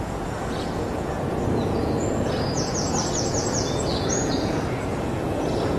Rue de la Légion dHonneur, Saint-Denis, France - Jardin Pierre de Montreuil
This recording is one of a series of recording, mapping the changing soundscape around St Denis (Recorded with the on-board microphones of a Tascam DR-40).